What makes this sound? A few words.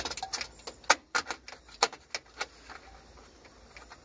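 wiring hardware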